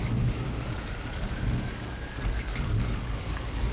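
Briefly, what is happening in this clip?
Steady rain with rolling rumbles of thunder.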